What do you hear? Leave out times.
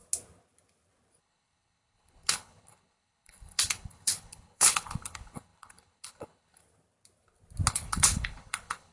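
A Kinder Joy egg's plastic wrapper being peeled and crinkled by hand.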